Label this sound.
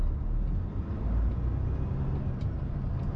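truck engine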